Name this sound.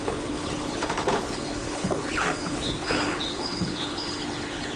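bird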